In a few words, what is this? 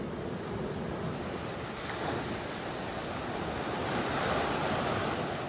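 ocean waves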